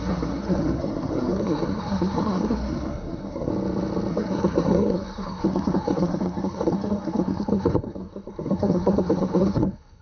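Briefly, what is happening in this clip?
2009 Yamaha 6 hp four-stroke outboard engine running steadily.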